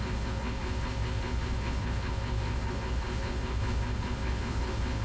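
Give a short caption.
A steady low hum with a few constant tones and a fast, even pulsing over it, the background noise of a running machine or electrical equipment in the room.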